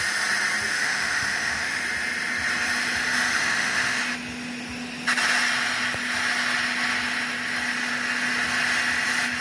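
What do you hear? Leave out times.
TIG welding on stainless exhaust tubing.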